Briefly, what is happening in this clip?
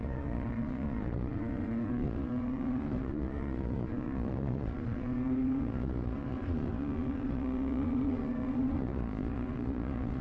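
Ski-Doo snowmobile engine running hard while riding, loud and close. Its pitch rises and falls again and again as the throttle changes, over a rough rumble.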